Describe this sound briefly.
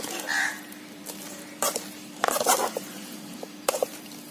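A slotted metal spatula scraping and knocking against a kadai while stirring chicken pieces in thick masala, keeping it from sticking to the bottom.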